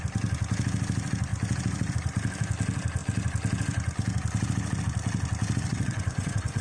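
Honda XRM 125 Fi's single-cylinder four-stroke engine idling steadily, with a rhythmic mechanical ticking from the top end. The owner puts the tick down to hard riding and names the cam chain tensioner, its rollers and the chain guide as the first things that could be causing it.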